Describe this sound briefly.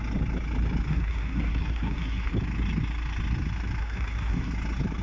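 DAF XF 105.410's 12.9-litre PACCAR MX straight-six diesel idling steadily.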